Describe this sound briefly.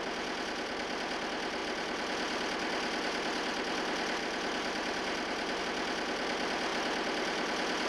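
Ship's engine running steadily in its engine room, growing gradually louder.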